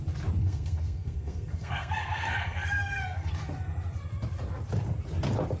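A rooster crows once, a long call starting about one and a half seconds in, over a steady low hum. A few knocks follow a couple of seconds later.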